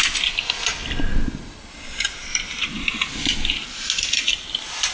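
Typing on a computer keyboard: irregular key clicks in short runs.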